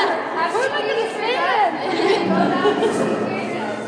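A group of people chattering and calling out at once in a large hall, with a high voice swooping up and down about one and a half seconds in.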